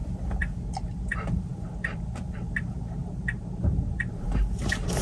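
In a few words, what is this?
turn signal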